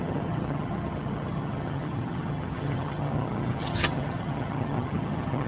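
Harley-Davidson Softail Springer's V-twin engine idling steadily, a low even hum, with a single sharp click about four seconds in.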